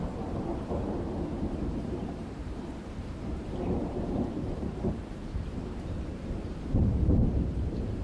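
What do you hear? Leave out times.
Steady rain falling.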